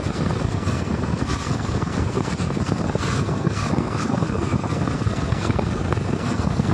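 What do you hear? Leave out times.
Steady wind rush and motorcycle engine noise from riding at speed on a wet road.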